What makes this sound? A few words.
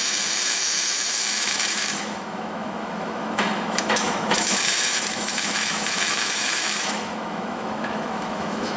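MIG welder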